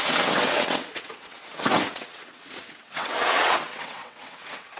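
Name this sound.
bubble wrap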